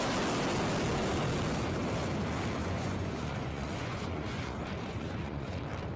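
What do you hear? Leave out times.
Rocket motor of a rail-launched ballistic missile at lift-off: a loud, continuous rushing exhaust noise that slowly fades as the missile climbs away.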